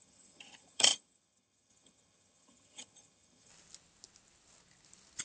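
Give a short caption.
Makeup pencils and their caps being handled: a few sharp clicks and taps.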